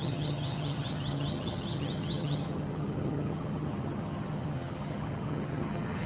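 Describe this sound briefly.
Insects shrilling: a steady high drone throughout.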